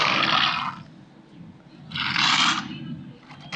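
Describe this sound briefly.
Hard plastic wheels of a toy dump truck rolling and scraping on rough concrete in three pushes.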